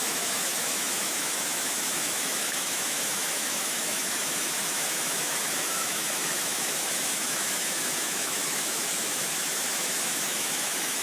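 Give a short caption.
Rushing water.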